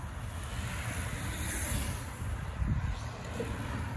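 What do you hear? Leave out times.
Wind buffeting the microphone.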